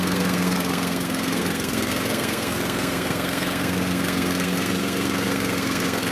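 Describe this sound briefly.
Honda Izy petrol lawnmower's single-cylinder four-stroke engine running steadily at one even speed; it runs, though not perfectly.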